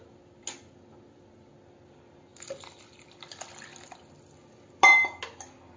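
Rice being stirred into water in a pressure cooker with a spatula, with soft sloshing and scraping, then one sharp clank with a brief metallic ring about four and a half seconds in.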